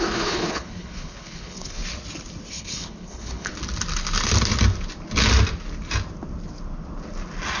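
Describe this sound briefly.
Gloved hands handling a toasted sandwich and a kitchen knife cutting through it on a wooden cutting board: crisp, scratchy strokes of the blade through the toasted bread.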